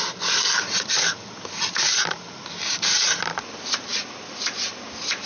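Kitchen knife slicing through raw carrot on a wooden cutting board: a run of irregular slicing strokes, a few louder than the rest.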